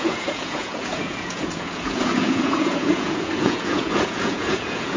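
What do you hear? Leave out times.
Water trickling with light splashing, a steady low rush.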